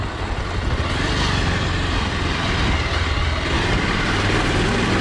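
Bajaj Pulsar motorcycle's single-cylinder engine running at low speed, heard from the rider's seat as a steady low rumble.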